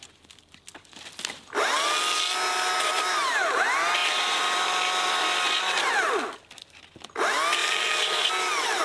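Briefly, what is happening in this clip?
Battery electric chainsaw cutting through branches and a small log: a high whine whose pitch sags each time the chain bites into the wood and climbs back as it frees. It stops briefly several times between cuts.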